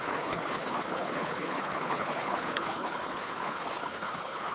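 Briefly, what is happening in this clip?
Model GWR ROD 2-8-0 locomotive running along the track.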